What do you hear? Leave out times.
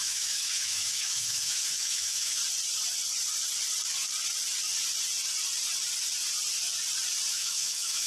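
Sliced vegetables sizzling in hot oil in a steel wok.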